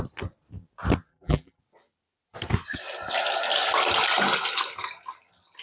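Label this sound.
kitchen sounds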